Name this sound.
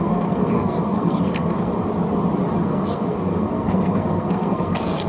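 trading cards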